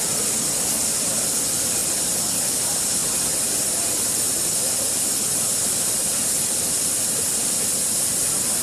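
Steady hiss of water spraying and streaming over a steel gear workpiece during small-hole EDM drilling, the dielectric water flushing the hole. Loud, even and high-pitched, with no change throughout.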